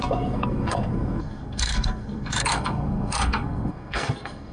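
Irregular metallic clicks and clacks of hand tools working on a chiller compressor's refrigerant fittings and valve, over a steady low hum.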